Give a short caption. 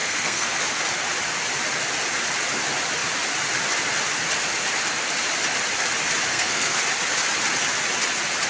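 Steady heavy rain falling on wet pavement and standing water.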